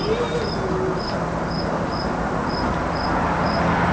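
A cricket chirping steadily: short, high chirps about two a second, over a steady outdoor hiss. A faint, brief voice rises and falls once in the first second.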